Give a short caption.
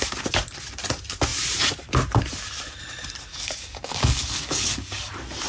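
Paper pages being handled and rustled, with scattered small clicks and a few louder knocks.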